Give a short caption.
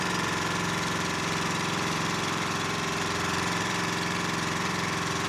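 Boat's diesel engine running steadily.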